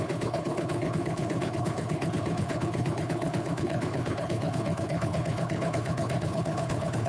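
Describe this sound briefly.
CNY E900 portable computerized embroidery machine stitching, its needle mechanism clattering in a rapid, even rhythm. It is running smoothly, with no hitches.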